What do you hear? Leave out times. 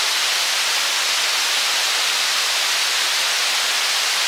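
Steady rushing of river water over rapids, an unbroken high hiss with no change in level.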